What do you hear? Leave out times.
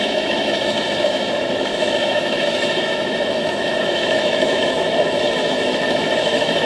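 Steady underwater noise picked up by a camera on the seabed: a continuous engine-like drone and hiss with no sudden events.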